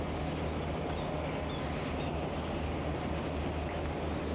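Outdoor ambience: a steady low rumble, with a few faint, brief bird chirps now and then.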